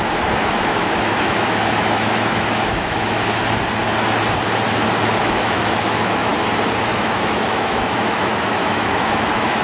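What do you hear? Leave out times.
Steady, unbroken wash of surf and wind noise on the microphone, with a faint low hum running underneath.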